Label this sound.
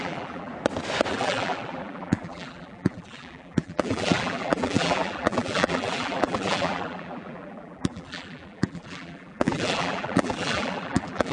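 firework cake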